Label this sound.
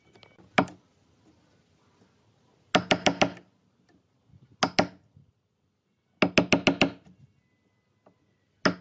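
chisel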